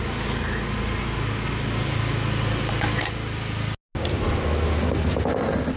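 Hand-operated stone grinder (aattukal): paste is scraped off the stone, and then the heavy cylindrical stone pestle is lifted out of the mortar with a cluster of stone-on-stone knocks and scrapes, over a steady low rumble.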